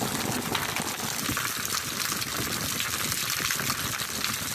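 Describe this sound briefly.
Heavy rain pouring down, a steady rushing hiss of water splashing onto wet concrete.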